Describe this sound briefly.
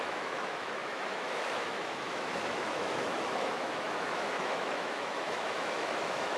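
Baltic Sea surf breaking on a sandy beach: a steady wash of small waves that swells and eases as each one rolls in and runs up the sand.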